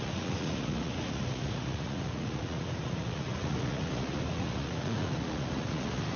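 Rough sea surf breaking on a rocky shore: a steady rush of noise with no distinct breaks.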